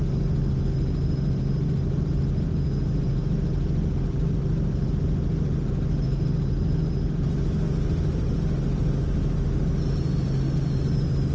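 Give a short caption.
Helicopter in flight, its engine and rotors making a constant low drone, with a thin high whine that comes and goes.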